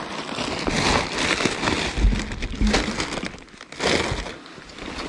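Plastic carrier bag crinkling and rustling in irregular bursts as a landing net is pulled free of it, with a few low handling bumps.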